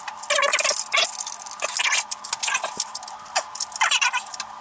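Metal fittings and the motor housing on a carbon-fibre paramotor frame clicking and rattling as the frame is lifted and handled, in short irregular bursts.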